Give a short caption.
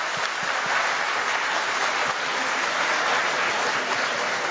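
Audience applauding steadily.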